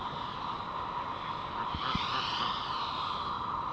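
Steady outdoor background noise, with a faint higher sound that arches up and down about halfway through.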